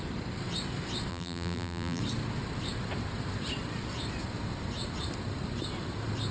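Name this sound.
ambience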